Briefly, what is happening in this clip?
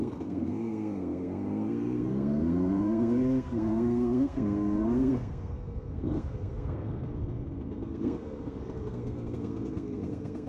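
1990 Suzuki RM125's single-cylinder two-stroke engine being ridden hard.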